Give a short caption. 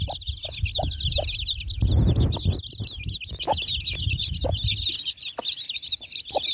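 Chicks peeping all together in a dense, unbroken high chorus, with short low clucks from the broody mother hen as she feeds them.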